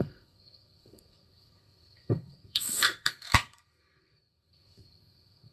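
Beer can and glass handled for a pour: a sharp knock about two seconds in, then a short hissing burst with a few sharp clicks. Faint steady cricket chirping runs underneath.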